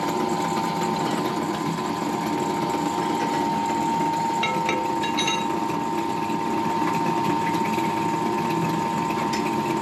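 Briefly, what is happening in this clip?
Drill press running steadily with a constant hum and whine while its bit drills holes through a metal plate for a soap plodder's perforated die.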